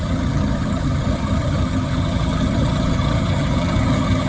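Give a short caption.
Edra Super Petrel 100 amphibian's Rotax 912 engine and pusher propeller running at low taxi power, a steady low hum that grows slightly louder as the aircraft taxis closer.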